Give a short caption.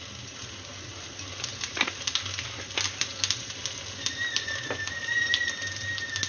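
Cumin seeds sizzling in hot oil in a frying pan with bay leaves.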